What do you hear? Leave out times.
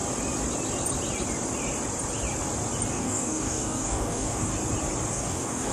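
Steady, high-pitched chorus of insects droning evenly.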